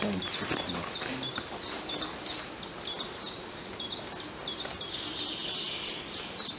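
A pied flycatcher fledgling giving repeated begging calls: short, high-pitched peeps at about two a second, asking to be fed, stopping near the end.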